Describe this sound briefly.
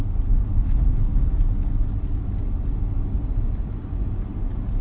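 Car cabin road noise while driving: a steady low rumble of engine and tyres.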